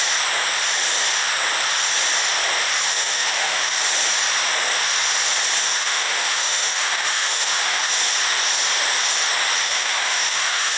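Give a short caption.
Pressure washer jet spraying water onto patio slabs, a loud hiss.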